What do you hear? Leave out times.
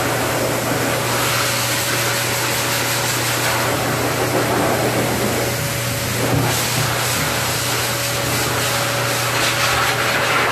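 Hose-type dog grooming dryer running steadily, air rushing from its nozzle into the dog's coat over a steady motor hum. The rush of air swells and fades as the nozzle moves through the fur.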